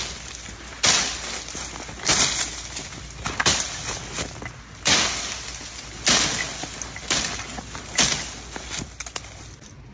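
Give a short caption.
Leaves and branches rustling and swishing as hikers push through dense brush on an overgrown trail, mixed with their footsteps.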